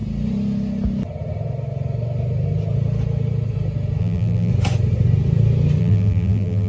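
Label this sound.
vehicle engine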